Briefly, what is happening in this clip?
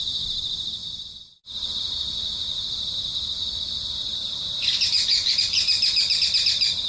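Steady high-pitched insect drone.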